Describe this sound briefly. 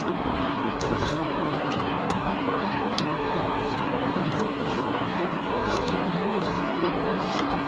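A person chewing and eating rice and curry by hand, close to a clip-on microphone: scattered small clicks and mouth sounds at irregular moments over a steady background hiss.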